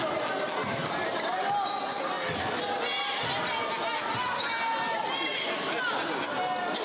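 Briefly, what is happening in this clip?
Live basketball game sound in a gym: a basketball being dribbled on the hardwood floor amid the voices of players and spectators, echoing in the hall.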